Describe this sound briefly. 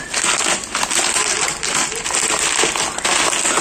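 Plastic bird-food bag crinkling as it is handled and turned over: irregular sharp crackles throughout.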